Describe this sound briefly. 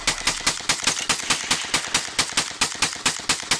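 Rapid gunfire.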